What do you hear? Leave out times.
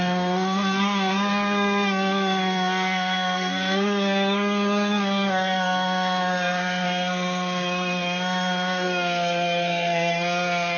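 Gas chainsaw in an Alaskan chainsaw mill, fitted with a ripping chain, ripping a cedar flitch lengthwise into 1-inch boards.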